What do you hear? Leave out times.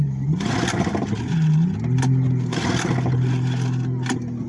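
Old outboard engine, freshly rebuilt and unused for weeks, being cranked and failing to start.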